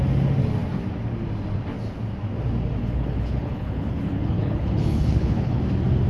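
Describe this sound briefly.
Diesel low-floor city bus running on the road, heard from inside the cabin.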